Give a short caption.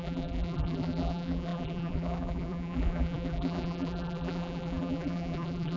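Honda Varadero 125's small V-twin engine running under way, its pitch climbing and dropping back several times as the rider accelerates and eases off, over a steady rush of wind noise on the microphone.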